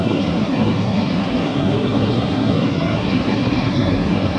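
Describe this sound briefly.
Jet aircraft engines running, a steady, even rush of engine noise.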